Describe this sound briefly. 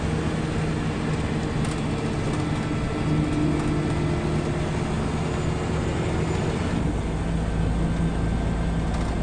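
Scania OmniLink CL94UB city bus running.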